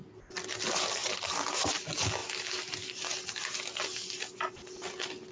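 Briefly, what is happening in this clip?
A plastic bag of sugar crinkling and rustling as it is handled and opened, with many small sharp crackles.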